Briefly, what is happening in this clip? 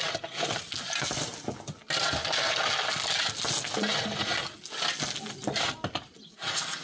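Busy clattering and clinking of hard objects being handled.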